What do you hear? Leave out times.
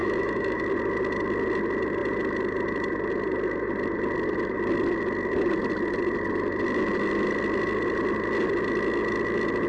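Honda CL175's small air-cooled parallel-twin engine running.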